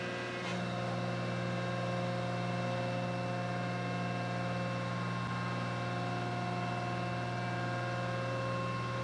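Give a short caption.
A 1943 metal planer running, its table travelling back and forth while it planes a cast-iron straight edge.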